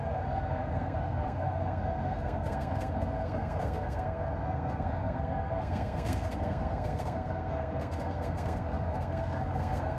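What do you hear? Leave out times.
Volvo B9TL bus's 9.36-litre Volvo D9B six-cylinder diesel engine running at a steady, unchanging speed: an even drone with a steady higher tone above it.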